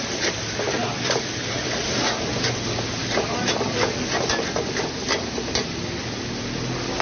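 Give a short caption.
Chicken pieces frying in hot oil in a steel karahi, a steady sizzle, with a metal ladle knocking and scraping against the pan many times as the pieces are turned.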